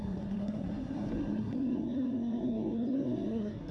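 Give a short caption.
KTM 300 XC two-stroke dirt bike engine heard from the rider's helmet, revving up and down through the gears on a trail ride.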